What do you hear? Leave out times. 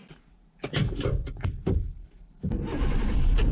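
A few clicks and knocks.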